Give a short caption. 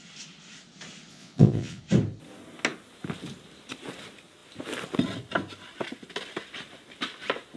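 Wooden bed slats being handled and set down on a wooden bed frame.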